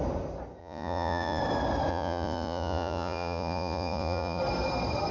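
Siemens S200 light-rail train slowing in an underground station over a steady rumble. Its whine of several tones falls in pitch as it brakes, then settles into steady high tones about halfway through.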